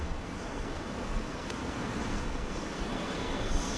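Steady hiss with a low rumble: background noise of the recording, with no voice or distinct event in it.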